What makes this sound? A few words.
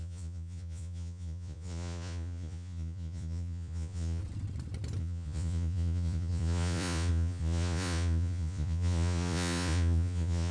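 engine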